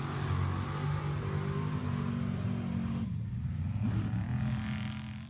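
Lifted mud-bog pickup on tractor tires, its engine revving hard as it drives through the mud pit. The sound changes abruptly about three seconds in.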